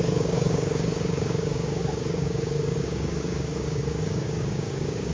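Steady motor hum with a held tone that fades out near the end.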